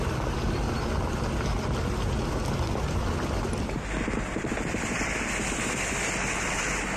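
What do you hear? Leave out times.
A vehicle engine running under a loud, rushing noise of water.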